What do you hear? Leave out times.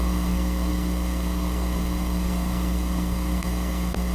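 Steady low electrical hum with faint hiss from a recording that picked up no live sound, a technical fault.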